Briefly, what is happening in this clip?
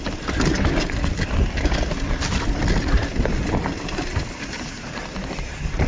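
Hardtail mountain bike riding fast down a rocky dirt trail: a steady rumble of tyres and wind on the microphone, with frequent clattering knocks and rattles as the bike hits rocks.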